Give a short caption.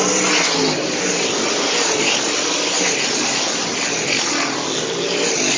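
A pack of winged sprint cars racing on a dirt oval, several V8 engines at once rising and falling in pitch as they throttle through the turns and down the straights.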